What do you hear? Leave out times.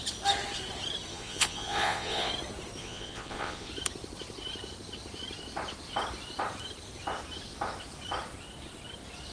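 Kingfisher calling.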